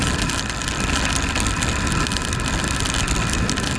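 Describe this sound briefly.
Wind rushing over a handlebar-mounted camera's microphone and road noise from a road bike's tyres during a fast downhill descent: a steady, loud rush with a heavy low rumble and a faint steady hum.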